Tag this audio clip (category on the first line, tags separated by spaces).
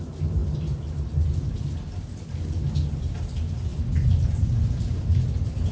Sound effects > Natural elements and explosions
bolt lightning lightning-bolt rain rainstorm storm thunder thunderstorm weather